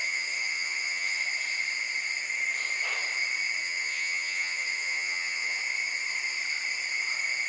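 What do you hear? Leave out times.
Steady, high-pitched chorus of insects such as crickets, several unbroken tones holding level throughout.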